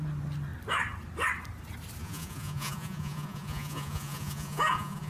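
Dog barking: three short, sharp barks, two close together about a second in and one near the end, over a low steady hum.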